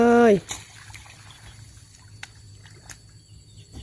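A voice holding a drawn-out final syllable for about half a second, then a quiet outdoor background with a low steady hum and a few faint scattered clicks.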